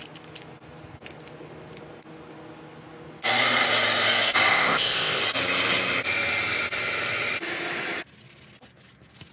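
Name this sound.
belt sander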